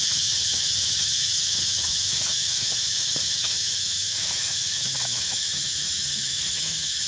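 Steady high-pitched drone of insects, unbroken and even, with scattered small clicks and rustles from close by as the monkey handles a lotus seed pod.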